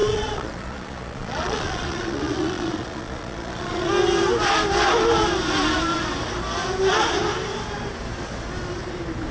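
EMAX Nighthawk Pro 280 racing quadcopter flying on DAL 6040 props: the brushless motors and props give a buzzing whine that wavers in pitch as the throttle changes. It swells about halfway through and briefly again a little later.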